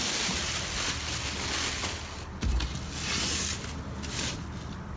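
Clear plastic wrap and a foam packing sheet crinkling and rustling as they are pulled back off a new wheel inside a cardboard box, loudest at the start, with a dull thump a little past halfway.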